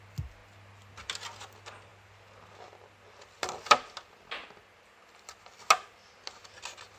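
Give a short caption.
A thin clear plastic RC car body shell being handled, flexed and set down on a cutting mat while adhesive patches are stuck onto it: irregular sharp clicks, taps and crinkles of the plastic. A steady low hum runs underneath.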